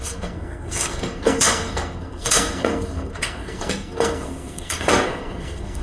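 Hex key turning a bolt in a stainless-steel cart frame, tightening the shelf to the leg: a few irregular metal clinks and ticks, the sharpest two about one and a half and two and a half seconds in.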